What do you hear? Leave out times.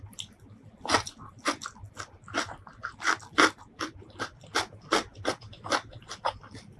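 Close-miked biting and chewing of crisp raw vegetables, cucumber and petai beans.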